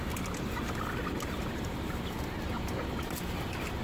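Six-week-old broiler chickens crammed in transport crates, making short, scattered clucks and chirps over a steady low rumble, with a sharp click about three seconds in.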